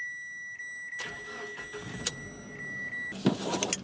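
2015 Mitsubishi Triton's dashboard warning chime sounding as one steady high tone that cuts off about three seconds in. A click comes about a second in, and the engine starts and idles with a steady low hum beneath it.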